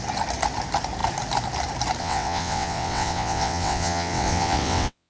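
Household Cavalry horses walking in a troop on a road, their hooves clip-clopping in many overlapping strikes over a steady low rumble. The sound cuts off abruptly about five seconds in.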